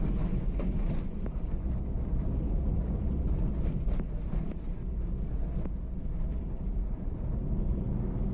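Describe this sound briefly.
Steady engine and road rumble of a car driving, heard inside the cabin, with a few light clicks or rattles.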